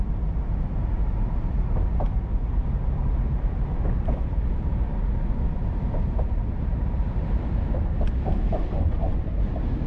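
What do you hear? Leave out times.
Steady low road and tyre rumble of a car driving across a bridge, heard from inside the car.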